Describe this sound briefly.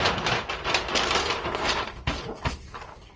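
Wrapping paper crinkling and rustling as it is handled and folded around a box.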